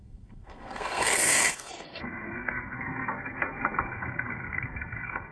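Coffee beans poured into the hopper of a 1947 Swiss Piccolo coffee grinder, a loud rush for about a second. The grinder's motor then runs steadily, sounding thin like through a small speaker, and cuts off suddenly.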